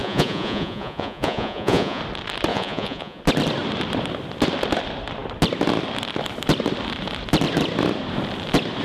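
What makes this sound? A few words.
fireworks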